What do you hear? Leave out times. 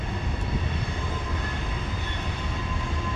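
Freight train of covered hopper cars rolling past, a steady low rumble of wheels on rail.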